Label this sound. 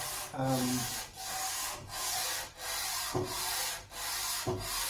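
sandpaper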